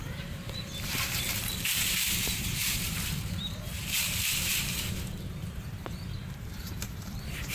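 Dry fallen leaves and grass rustling and crackling in a few short bursts as a kitten scrambles and pounces through them, the loudest about two and four and a half seconds in, over a low steady rumble.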